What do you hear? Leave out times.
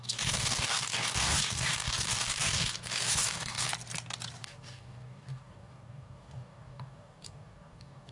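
Packaging of a small brick-toy set being opened: the cardboard box and its paper contents crinkle and tear in several bursts.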